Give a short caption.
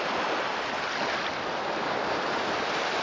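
Black Sea surf.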